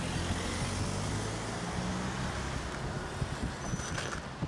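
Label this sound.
vehicle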